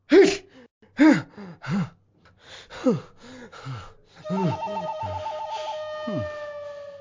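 A man's short grunts and gasps, each falling in pitch, coming roughly once a second. About four and a half seconds in, a high warbling tone starts, then holds as a steady tone almost to the end.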